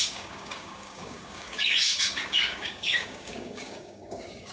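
A silicone spatula stirring fresh fenugreek leaves into mutton mince in a nonstick pan over a steady sizzle. The spatula makes several short squeaky scrapes against the pan, the loudest about two and three seconds in.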